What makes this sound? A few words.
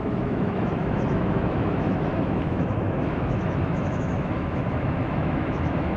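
passing vehicle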